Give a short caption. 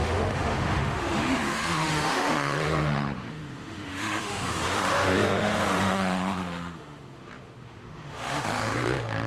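Motocross dirt bikes' engines revving hard and rising and falling in pitch as riders race past, with several louder pass-bys.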